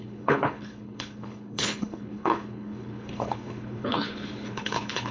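Clinks and knocks of a spoon and dishes being handled on a table: a few separate knocks, then a run of quicker light clicks near the end.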